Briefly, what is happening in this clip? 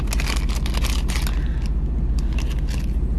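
Thin plastic zip-lock bag crinkling and rustling in bursts as a strand of small faceted glass beads is handled and pulled out, over a steady low rumble.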